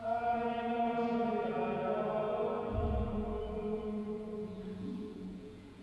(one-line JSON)
{"title": "clervaux, abbey st. maurice, vesper", "date": "2011-08-02 19:18:00", "description": "Opening the chapelle door, the amplified sound of the priest choir celebrating the evening vesper (here to be heard in a short excerpt). In the background occasionally the openingan closing of the door.\nClervaux, Abtei St. Mauritius, Vesper\nÖffnen der Kapellentür, das verstärkte Geräusch vom Chor der Patren, die die Abendvesper feiern (hier in einem kurzen Ausschnitt). Im Hintergrund gelegentlich das Öffnen und Schließen der Tür.\nClervaux, abbaye Saint-Maurice, vêpres\nOuverture de la porte de la chapelle, bruit puissant de la chorale des pères qui célèbrent les vêpres (court enregistrement). Dans le fond, on entend par intermittence l’ouverture et la fermeture de la porte.\nProject - Klangraum Our - topographic field recordings, sound objects and social ambiences", "latitude": "50.06", "longitude": "6.02", "altitude": "450", "timezone": "Europe/Luxembourg"}